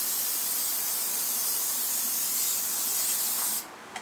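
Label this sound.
aerosol spray can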